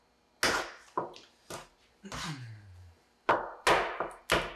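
Bench scraper, a metal blade on a wooden handle, chopping down through potato gnocchi dough and knocking on a wooden counter: three strikes, a pause, then a quicker run of four.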